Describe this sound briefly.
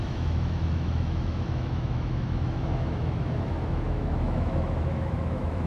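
Toyota Corolla sedan driving slowly: a steady low engine hum with road and tyre noise.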